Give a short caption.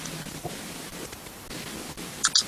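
Computer mouse clicking.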